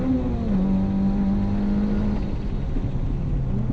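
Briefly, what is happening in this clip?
Honda Civic FN2 Type-R's 2.0-litre four-cylinder engine, with a decat 4-2-1 header and custom muffler, heard from inside the cabin at track pace.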